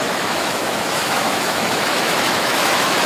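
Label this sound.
ocean waves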